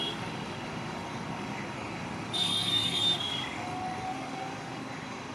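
Road traffic running steadily, with a short vehicle horn toot about two seconds in and another starting right at the end.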